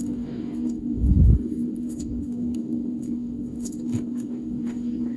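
Soldering iron tip pressing copper desoldering braid onto circuit-board fuse pads, wicking up old solder: faint scattered ticks and scratches over a steady low electrical hum, with a dull bump about a second in.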